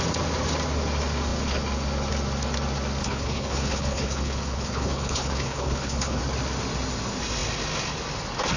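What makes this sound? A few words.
car engine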